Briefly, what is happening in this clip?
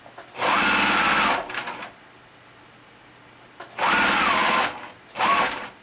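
Domestic electric sewing machine stitching through fabric in about five start-stop spurts.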